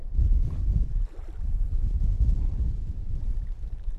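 Wind buffeting the microphone, a loud, uneven low rumble with no steady pitch.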